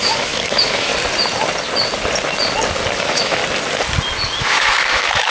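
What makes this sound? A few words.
metal lid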